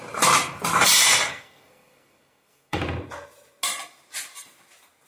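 Rustling and knocking right at the microphone for about two seconds, then after a pause a dull thump and a few light clicks of metal kitchen tongs.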